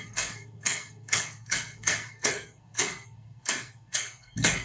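A small cigarette lighter being struck over and over, about two to three clicks a second, as it fails to keep a flame.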